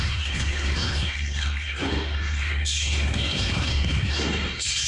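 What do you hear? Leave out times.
A small flock of budgerigars warbling and chattering without a break, with rapid chirps and short squawks layered over one another and the odd flutter of wings.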